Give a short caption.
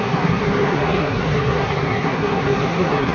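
Steady cabin noise inside an Airbus A320 on descent: engine and airflow noise with a constant hum tone through it.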